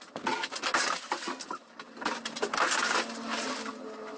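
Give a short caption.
Old ceiling sheeting and boards being pushed up, prised off and knocked down: repeated sharp cracks, knocks and crunching of breaking material and falling debris. Birds chirp now and then.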